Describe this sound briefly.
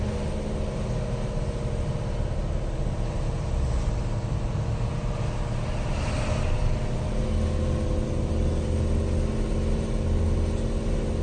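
Truck engine running with road noise, heard from inside the cab while driving; the engine note shifts up and down with speed.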